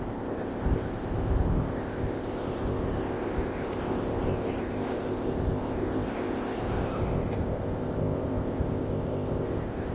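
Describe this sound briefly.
Ocean surf rushing steadily onto the beach, with wind rumbling on the microphone.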